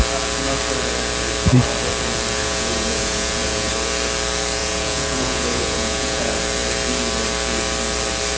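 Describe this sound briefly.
Steady electrical mains hum on the room's audio system. A faint, distant voice is heard briefly a few times, an audience member speaking away from the microphone.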